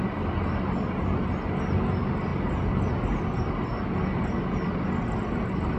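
Steady outdoor background noise with a low rumble, and faint, short high-pitched chirps scattered through it.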